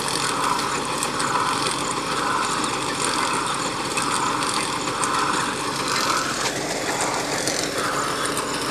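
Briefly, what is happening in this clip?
Borewell drilling rig's engine running steadily.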